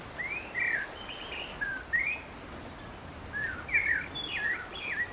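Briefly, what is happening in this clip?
Small birds chirping: many short, quick chirps in irregular runs over a steady faint hiss.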